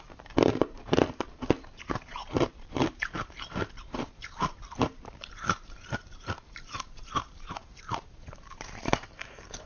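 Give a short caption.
Ice being bitten and chewed up close: hard and crushed ice cracking and crunching between the teeth in a rapid, irregular run of sharp crunches, with louder clusters of bites now and then.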